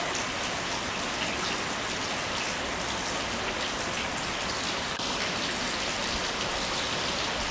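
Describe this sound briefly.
Steady rain falling, an even hiss of fine patter that does not change.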